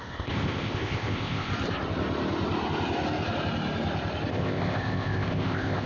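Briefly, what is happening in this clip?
Motorcycle running along a road, its engine rumble mixed with road and wind noise.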